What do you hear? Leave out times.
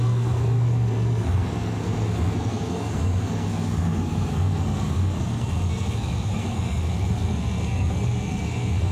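Monster truck engines running in an indoor arena.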